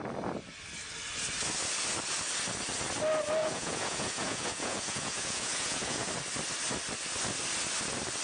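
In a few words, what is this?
steam locomotive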